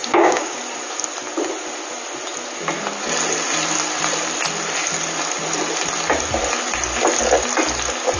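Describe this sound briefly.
Chopped onions sizzling in hot oil in a frying pan, stirred with a wooden spatula that scrapes and knocks against the pan.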